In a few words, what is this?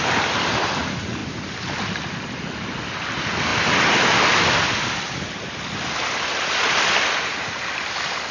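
ocean waves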